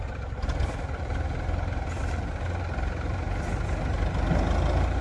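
Diesel tractor engine idling steadily, a little louder for a moment about three and a half to four and a half seconds in.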